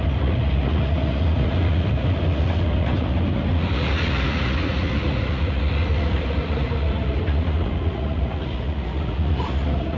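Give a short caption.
Sotetsu Line electric train running, heard from the driver's cab: a steady rumble of wheels on rails as it slows into the station.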